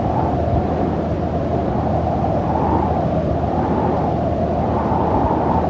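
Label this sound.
wind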